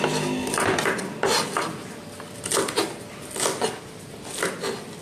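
Kitchen knife cutting green beans on a cutting board: irregular sharp chops, some in quick pairs, about a second apart, fainter in the second half.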